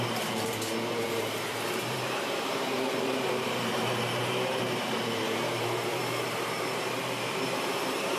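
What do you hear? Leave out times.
Miele S7510 bagged upright vacuum cleaner running steadily while it is pushed back and forth over carpet.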